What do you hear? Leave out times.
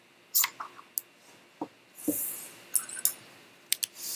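Irregular clicks and taps of someone handling and clicking a computer.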